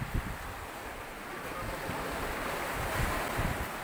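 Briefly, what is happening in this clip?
Wind buffeting the microphone.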